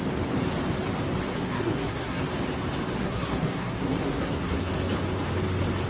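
Steady rushing roar of a debris flow, mud, water and rocks pouring down the slope. A low steady hum joins about four seconds in.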